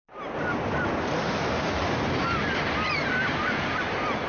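Ocean surf and wind with many seabirds giving short, high cries over it; it fades in just after the start.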